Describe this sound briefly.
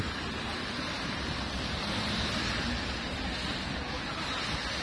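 Busy city street in the rain.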